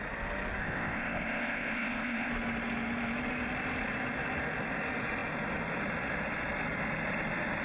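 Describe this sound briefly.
RC crawler's drivetrain running: the whine of its brushed 27-turn electric motor and gears, with the tyres crunching over gravel.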